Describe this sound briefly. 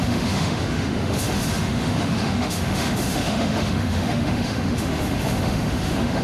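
Intermodal freight train's double-stack container cars and trailer flatcars rolling steadily past: a continuous loud rumble of steel wheels on rail with uneven clicks and clacks over the rail joints and a thin, steady wheel squeal.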